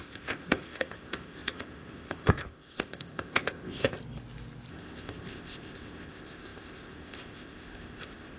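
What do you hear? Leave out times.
Metal hand tools clicking and clinking on the bolts of a sawmill bearing and gearbox being taken apart.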